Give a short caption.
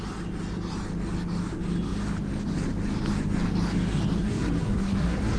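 Handheld eraser scrubbing across a whiteboard in a run of faint, quick strokes, over a steady low hum that slowly grows louder.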